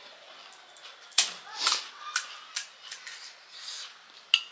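Eating sounds close to the microphone: crisp panipuri shells crunching and being chewed, heard as a handful of sharp, separate crunches and smacks, the loudest about one and a half seconds in.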